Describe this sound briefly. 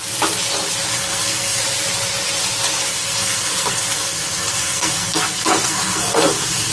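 Kohlrabi pieces and masala frying in a nonstick pan with a steady low sizzle, stirred by a spatula that scrapes the pan several times.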